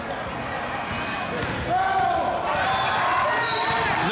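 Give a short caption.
Basketball dribbled on a hardwood gym court, with players' and spectators' voices and shouts echoing around the gym.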